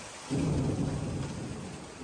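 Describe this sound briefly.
Heavy rain pouring steadily in a thunderstorm.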